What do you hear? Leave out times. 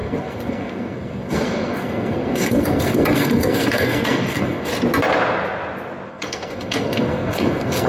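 Steel ring spanner clicking and clinking on a bolt head while a bolt on a truck gearbox bracket is being undone, in quick irregular runs of sharp metallic clicks.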